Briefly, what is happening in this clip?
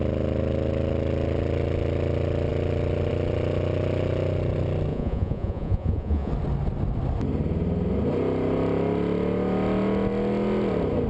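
Ford F-150's 5.4-litre V8 running through true dual 2.25-inch straight pipes with no mufflers, heard right at the tailpipe while driving.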